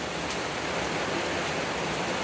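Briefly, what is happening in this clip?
Heavy thunderstorm rain pouring steadily onto trees, leaves and wet ground.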